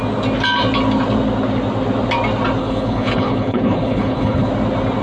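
Steel tools on a truck's dual rear wheel: a wheel wrench and steel pipe extension clinking and knocking against the wheel nuts and hub, about five sharp metallic clinks, the loudest a knock about three and a half seconds in. A steady low engine hum runs underneath.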